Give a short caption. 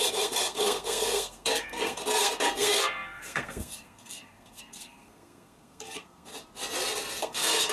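A large hand file rasping on the metal edges of an R2-D2 dome's panel openings in quick repeated strokes, taking off the small notches left where the cut-out pieces were joined. The dome rings with a steady metallic tone under the strokes. The filing comes in spells with short breaks.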